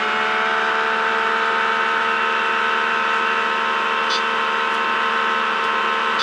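PM600 pump's motor running with a steady whirring hum while it dispenses. A click at the start, and another near the end as the start/stop key is pressed.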